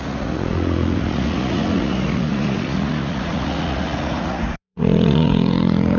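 Road traffic: cars and motorcycles going by on a wide road, with a steady engine hum and road noise. The sound drops out for a moment about four and a half seconds in, then a steady engine hum carries on.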